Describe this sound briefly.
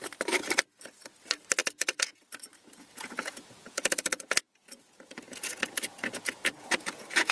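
Irregular metallic taps, clinks and rattles: a hammer and screwdriver working on a rusty steel folding machete, with its loose steel parts knocking on the wooden bench.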